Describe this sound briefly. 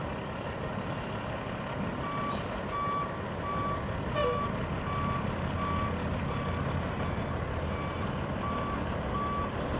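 Caterpillar 3406 six-cylinder diesel truck engine running steadily.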